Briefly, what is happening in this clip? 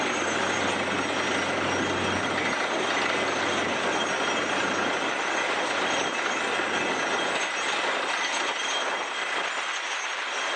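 Truck-mounted borewell drilling rig drilling with compressed air: a loud, steady rush as air and water blow the cuttings up and out of the hole, over the rig's running machinery, with a low engine hum that fades in and out.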